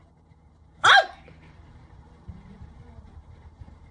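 A short, sharp vocal cry about a second in, its pitch falling quickly, after a brief sound at the very start; then only faint low background sound.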